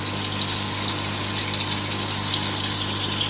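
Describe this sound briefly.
Reef aquarium pumps and circulating water.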